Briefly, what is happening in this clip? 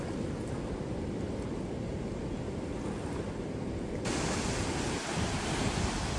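Whitewater rushing through a river rapid: a steady, even roar of moving water.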